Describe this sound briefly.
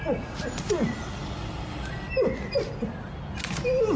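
Dog whining.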